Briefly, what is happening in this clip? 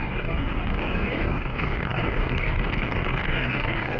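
Motorcycle on the move: wind rushing over the microphone.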